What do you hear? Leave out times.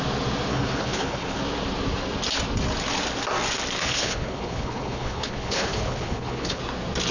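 Aluminium foil crinkling in several bursts as it is handled.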